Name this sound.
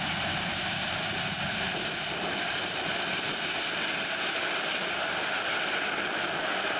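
jet aircraft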